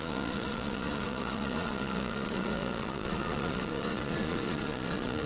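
A vehicle engine idling with a steady, even hum.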